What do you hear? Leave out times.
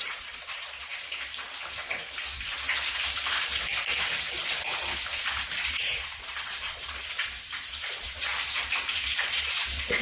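Table knife and fork clinking and scraping against a ceramic plate while cutting a crisp panko-breaded fried patty: a few sharp clinks.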